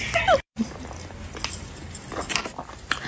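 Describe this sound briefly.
A woman's short rising vocal hum of enjoyment while eating, cut off by a sudden moment of total silence; after it, quiet eating noises with a few faint clicks.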